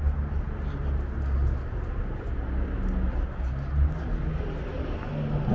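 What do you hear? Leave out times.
Engine noise from a passing motor vehicle or aircraft.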